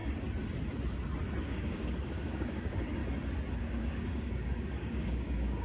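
Freight train cars rolling past at a grade crossing: a loud, steady rumble of steel wheels on the rails.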